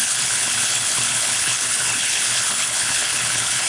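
Bathroom sink tap running in a steady stream while face-washing water splashes into the basin.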